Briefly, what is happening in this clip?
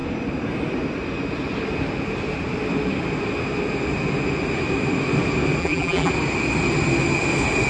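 A Moscow Metro train running into the station and slowing along the platform, with a steady rumble of wheels on rail and whining tones from the motors that fall in pitch as it brakes.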